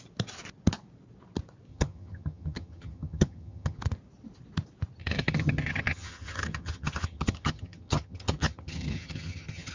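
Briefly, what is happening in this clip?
Translucent sticker sheets and paper stickers rustling, sliding and scraping against each other as they are handled and fanned out, in irregular short rustles.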